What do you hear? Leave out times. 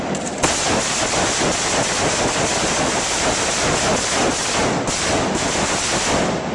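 Rapid, overlapping gunfire from several AR-15 carbines shooting at once, one shot running into the next.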